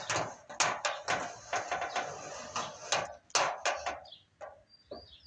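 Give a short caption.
Fringed paper rustling and crackling against cardboard as hands press and smooth it down, in irregular bursts of handling with a couple of short pauses.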